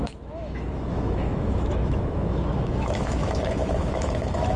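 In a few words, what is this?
water pipe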